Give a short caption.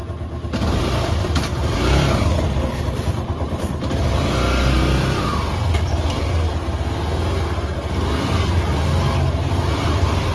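A vehicle's engine running on the road with steady road and wind noise, its pitch rising and falling several times as it speeds up and eases off.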